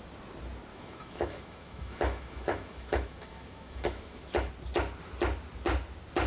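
A large kitchen knife slicing a red jalapeño on a plastic cutting board: a steady run of sharp knocks, about two a second, as the blade strikes the board, starting a little over a second in.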